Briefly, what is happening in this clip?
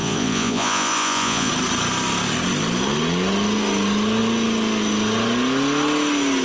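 Off-road 4x4's engine revving up and down in short swells.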